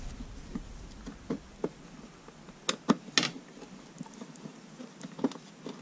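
Hand screwdriver turning a machine screw into the fiberglass through a compass base: scattered light clicks and scrapes, with a few sharper ticks around the middle.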